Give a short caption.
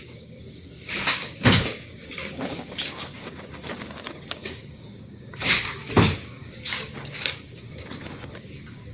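Irregular clicks and taps of a German Shepherd's claws on a bare hardwood floor as the dog moves about, with a few louder thumps in between.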